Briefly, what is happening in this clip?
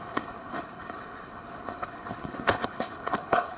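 A folded paper insert rustling and clicking as it is pulled out of a plastic gashapon capsule and unfolded.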